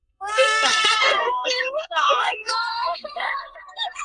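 Loud, high-pitched shrieking voices: one long cry starting about half a second in, then shorter squeals that rise and fall.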